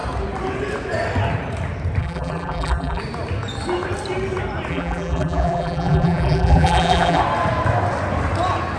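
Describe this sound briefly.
Volleyball play in a large gymnasium.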